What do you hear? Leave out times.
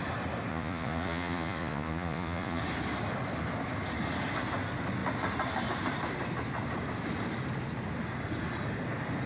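Double-stack intermodal freight train's well cars rolling past: a loud, steady rumble and clatter of steel wheels on the rails, with a faint regular repeating beat.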